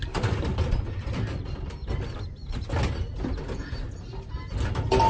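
Clattering and scraping of a plastic water jug being handled against a galvanized metal trough and wire rabbit cage, with a short squeak near the end.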